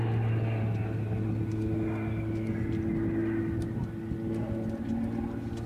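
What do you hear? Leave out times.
Propeller-driven aerobatic plane flying overhead, its engine and propeller droning steadily.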